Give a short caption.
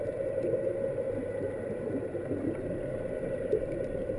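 Muffled underwater sound picked up through a GoPro dive housing just below the surface. A steady low hum runs throughout.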